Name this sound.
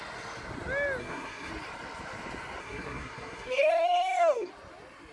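person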